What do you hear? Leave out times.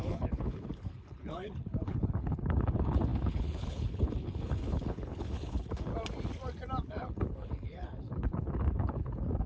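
Gusting wind rumbling on the microphone on a small open boat at sea, rising and falling in strength, with the wash of the sea around the hull.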